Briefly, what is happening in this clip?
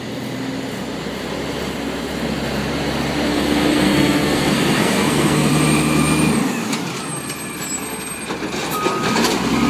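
Automated side-loader garbage truck at work: its diesel engine revs up and falls back again and again as the hydraulic arm lifts and dumps carts, with knocks and clanks from the arm and carts.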